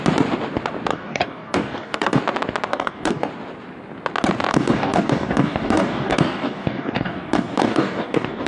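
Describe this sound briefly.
Fireworks display.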